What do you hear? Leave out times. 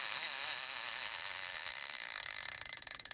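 Fishing reel's drag paying out line as a big fish runs, a dense mechanical buzz that goes on almost without a break.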